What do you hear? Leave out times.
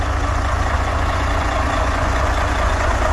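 Mercedes-Benz Actros 1840 tractor unit's diesel engine idling steadily.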